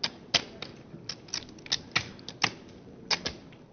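A run of sharp, irregular clicks, about two or three a second, some in quick pairs.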